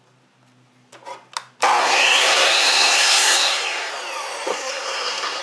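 Electric miter saw switched on about one and a half seconds in, its motor whining up in pitch as the blade cuts through a wooden strip. The trigger is let go and the blade coasts down, fading away.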